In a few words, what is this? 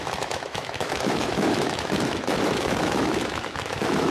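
fireworks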